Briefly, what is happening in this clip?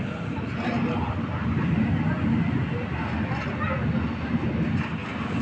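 Soundtrack of an 8D theatre show playing loudly through the hall's speakers: a continuous rumbling, rushing ride noise with voices mixed in.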